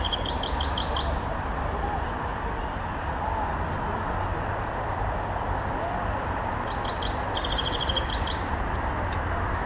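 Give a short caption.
Songbirds singing.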